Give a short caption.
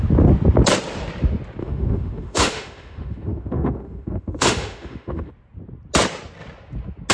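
Retro-built M16A1-style AR-15 rifle firing 5.56 rounds: about twenty sharp shots, each with a short echo tail.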